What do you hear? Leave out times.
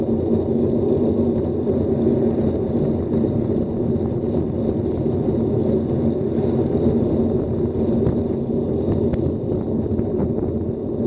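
Steady rush of wind buffeting a bicycle-mounted action camera's microphone while riding, mixed with tyre and road noise from the moving bike.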